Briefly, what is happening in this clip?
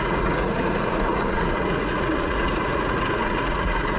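MH-65 Dolphin helicopter hovering overhead: steady turbine whine and rotor noise, with a gusty low rumble underneath.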